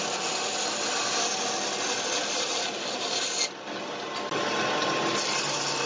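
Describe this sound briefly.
A power tool working on wood, running steadily with a continuous abrasive noise.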